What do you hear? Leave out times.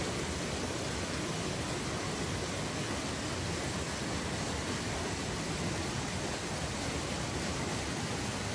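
Small creek running high after heavy rain, its floodwater rushing through rapids: a steady, unbroken wash of water noise.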